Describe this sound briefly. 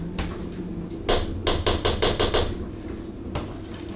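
A spatula stirring thick leafy vegetable soup in a stainless steel pot: soft, wet stirring strokes and scrapes.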